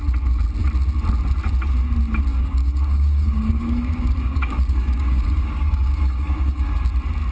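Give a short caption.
Jeep Wrangler JK's V6 engine running at trail speed with a heavy low rumble, its pitch rising and falling several times as the throttle is worked.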